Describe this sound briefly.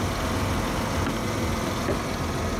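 Mercedes-Benz M112.911 2.4-litre V6 petrol engine idling steadily, heard in the engine bay.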